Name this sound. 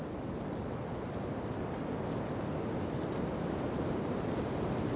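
wind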